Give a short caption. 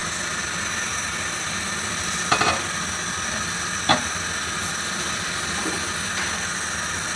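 A metal ladle stirring in a stainless steel pot of soaked sea cucumbers, clinking and scraping against the pot now and then, over a steady hiss.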